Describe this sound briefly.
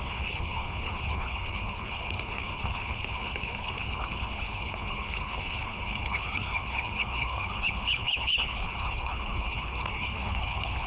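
Osprey calling.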